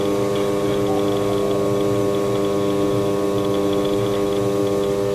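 Electric potter's wheel running with a steady electrical hum made of several even tones.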